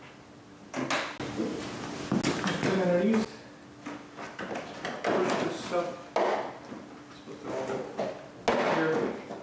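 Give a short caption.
Plastic trim clips and the bumper cover being pushed and snapped into place on a Honda Civic: a long run of irregular sharp clicks, knocks and rattles of hard plastic, with a few short squeaks.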